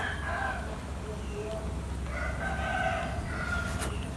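A rooster crowing twice, each call lasting over a second.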